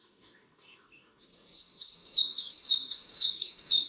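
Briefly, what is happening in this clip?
Long-tailed broadbill calling.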